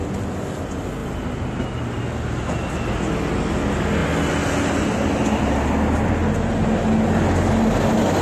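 Road traffic: a motor vehicle's engine hum and tyre noise growing steadily louder as it approaches, loudest about seven and a half seconds in.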